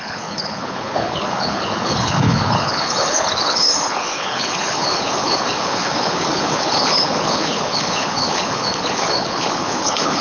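Outdoor ambience with birds singing and chirping over a steady background hiss, fading in at the start. A few sharp clicks sound near the end.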